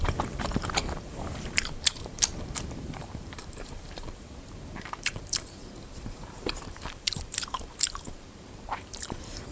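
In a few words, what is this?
eating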